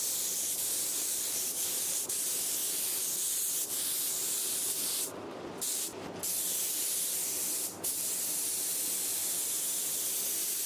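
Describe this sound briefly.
Gravity-feed spray gun hissing steadily as compressed air atomises white paint onto a car bonnet. The trigger is let off for brief moments several times, and a steady low hum runs underneath.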